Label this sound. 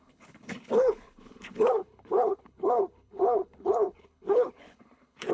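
dog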